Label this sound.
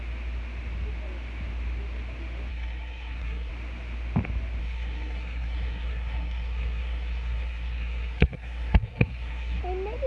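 phone handling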